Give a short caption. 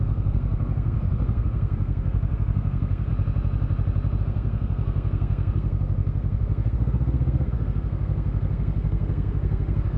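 2019 Honda CBR250RR (MC51) parallel-twin engine with an Akrapovic carbon slip-on exhaust, idling steadily in stopped traffic.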